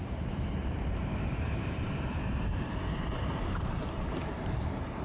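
Steady low outdoor rumble on the microphone while a baitcasting reel is cranked to bring in a fish, with a few faint clicks about midway.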